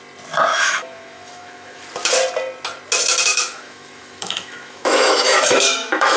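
Knocks and clatter of a stainless steel mixing bowl as salad leaves are tipped in from a colander, the bowl ringing on after a knock about half a second in. Near the end, a longer scraping as chopped tomato and shallots are scraped off a wooden chopping board into the bowl.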